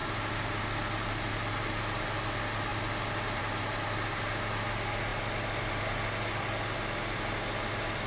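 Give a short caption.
Light aircraft's piston engine and propeller droning steadily, heard from inside the cockpit.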